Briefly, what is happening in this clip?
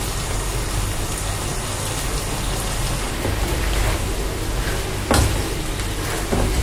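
Porcini mushrooms sizzling steadily in a frying pan while cooked ribbon pasta is tossed in with a wooden spatula and pasta server. A few sharp clicks of the utensils against the pan.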